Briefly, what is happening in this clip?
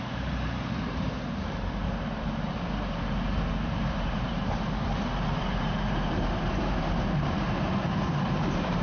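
Diesel passenger train drawing slowly closer through station pointwork, its engine drone growing steadily louder. Rail noise rises with it.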